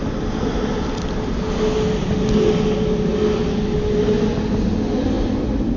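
A motor vehicle crossing the road bridge overhead: engine and tyre noise that swells over a couple of seconds, holds with a steady hum, and fades away near the end.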